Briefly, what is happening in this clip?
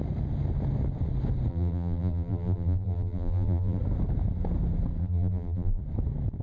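Mitsubishi Lancer Evolution IV's turbocharged four-cylinder engine heard from inside the cabin, accelerating through the gears. Its pitch climbs in long sweeps broken by shifts.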